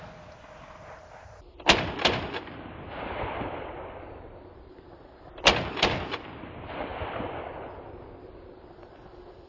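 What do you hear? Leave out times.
VULKAN-M AK-pattern bullpup rifle fired in slow, single aimed shots.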